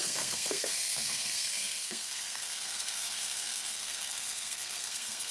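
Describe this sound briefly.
Diced raw chicken sizzling in hot butter in a frying pan, a steady frying hiss as it hits the fat.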